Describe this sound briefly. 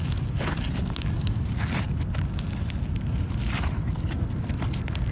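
Foam-bead slime (floam) being squeezed and stretched by hand, the foam beads crackling with many sharp, irregular clicks over a steady low rumble.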